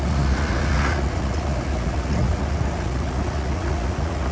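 Steady low rumble of car engines running, with a car crawling across a sheer-ice road.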